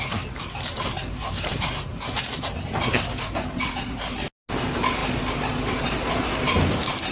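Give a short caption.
Sealed plastic pouches of sliced cucumber crinkling and rustling as they are handled, over a faint steady machine hum.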